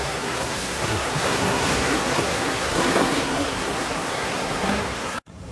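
Floodwater rushing and churning through a house's flooded ground floor, a steady loud rush. It cuts off abruptly near the end, and a duller, steady noise follows.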